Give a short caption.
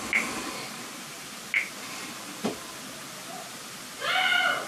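A few sharp clicks and taps from a smartphone being handled and tapped.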